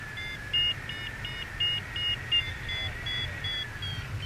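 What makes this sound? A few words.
variometer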